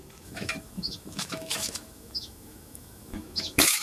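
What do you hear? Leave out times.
Rusty steel motorcycle parts clinking and knocking as they are handled and set down on a concrete floor.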